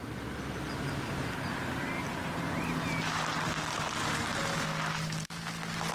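Hyundai Ioniq's tyres crunching over gravel as the car rolls in slowly and comes to a stop, over a low steady hum, with a few faint bird chirps early on.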